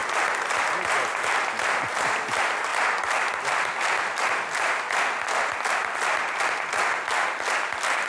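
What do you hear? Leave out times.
Studio audience applauding.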